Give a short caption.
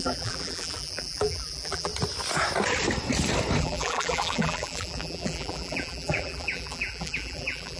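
Water splashing and sloshing in irregular bursts as hands scoop and wash in a hillside water tank, over a steady high chirring of insects.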